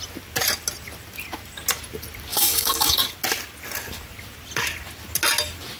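Farm hand tools striking stony soil: sharp, irregular strikes about once a second.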